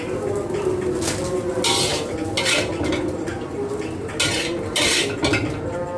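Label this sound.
wok stir-frying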